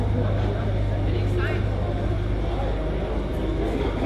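Radio-controlled model tractor running with a steady low drone as it works through sand, under the chatter of people close by.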